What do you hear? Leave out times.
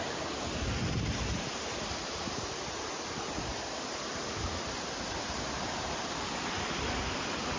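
Steady rush of fast-flowing water, with a few brief low thumps.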